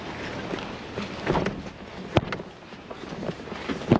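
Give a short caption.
Jeep Wrangler TJ driving over a rough, rocky dirt trail: a steady rumble of engine and tyres, with sharp knocks a few times as it goes over rocks.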